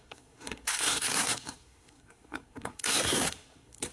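Handheld power drill spinning out small 8 mm bolts: two short whirring bursts, about a second in and about three seconds in, with light clicks of bolts and tool between.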